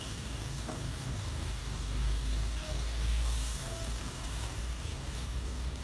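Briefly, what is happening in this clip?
A pan of eggplant curry, with water just added, sizzling and simmering steadily while it is stirred with a spatula.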